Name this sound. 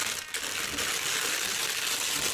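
plastic bag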